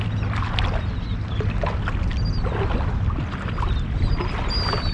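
Shallow water sloshing and splashing around a wader's legs as he walks through it, over a steady low rumble of wind on the microphone. A thin high whistle sounds near the end.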